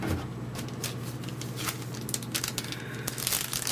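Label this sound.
card wrapper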